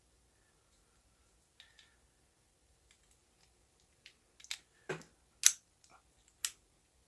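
Master Lock trigger lock being handled: faint ticks and rattles of its plastic and metal parts, then four sharp clicks and knocks between about four and a half and six and a half seconds in as the two halves are snapped together and locked.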